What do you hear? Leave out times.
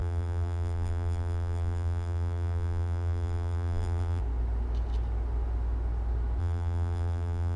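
A steady low hum, like a machine or fan running, with a few light metal clicks and clinks as a small brass collar is handled on a twisted steel rod.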